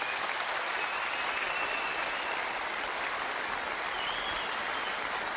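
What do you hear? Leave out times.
Steady applause from a large crowd, starting suddenly.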